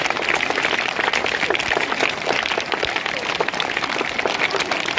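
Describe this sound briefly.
A large crowd of schoolchildren clapping continuously, a dense, steady patter of many hands.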